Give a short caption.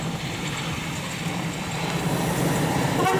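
Swapped-in 6.0-litre LQ9 V8, with an aftermarket cam and headers, running at low speed in a 1986 Oldsmobile Cutlass 442 as it drives slowly past.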